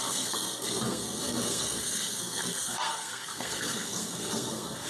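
Kitchen tap running, its stream splashing on an aluminium pot being rinsed over a stainless-steel sink. A single short knock a little over two and a half seconds in.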